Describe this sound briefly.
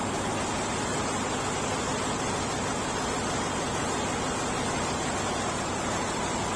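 Wärtsilä 20V32 twenty-cylinder medium-speed engine running loud and steady, a deep hum under a dense hiss.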